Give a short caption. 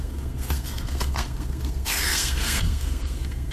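A cardboard slipcover sliding off a plastic 4K Blu-ray case, with small clicks and rubbing as the case is handled.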